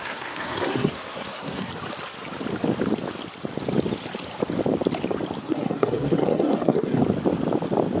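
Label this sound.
creek water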